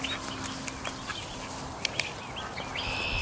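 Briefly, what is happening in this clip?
Yellow Labrador retriever puppy making short high whines and yips.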